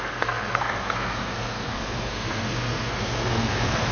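Steady hiss of arena ambience with a faint low hum, and a few light ticks of a table tennis ball in the first second.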